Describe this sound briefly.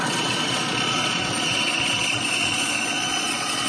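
9-inch benchtop band saw running and cutting a curve in a wooden board: a steady motor hum, with the hiss of the blade in the wood coming and going in several separate cuts as the board is fed and turned.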